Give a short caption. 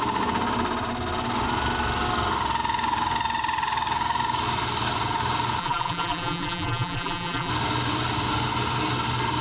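Small lathe running steadily while a flat hand tool scrapes the spinning acrylic resin blank of a duck call, a motor hum under a wide hissing scrape.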